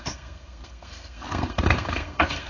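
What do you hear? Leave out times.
A book being handled as a page is turned: a rustle of paper with a few light knocks.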